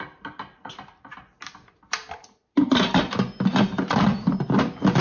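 Plastic lid of an electric pressure cooker being set on the pot and twisted into place: a few light clicks, then a dense run of rattling clicks and scrapes from about halfway through.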